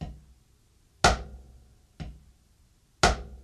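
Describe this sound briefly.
Drumsticks striking a rubber practice pad in a slow, even pattern of alternating downstrokes and upstrokes.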